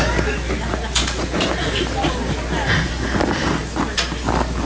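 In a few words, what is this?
voice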